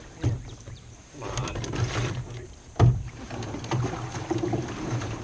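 Paddling a small john boat on a river, with two sharp knocks about half a second in and about three seconds in.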